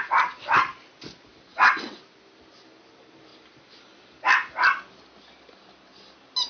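A dog barking in short, sharp barks: three quick ones in the first second, another about two seconds in, a pair about four and a half seconds in, and one more near the end.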